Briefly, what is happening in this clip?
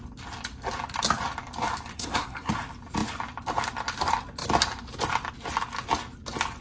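Metal spoon stirring dry kibble and chunks of liver in a stainless steel bowl: a stream of irregular clinks and scrapes of metal on metal and rattling kibble.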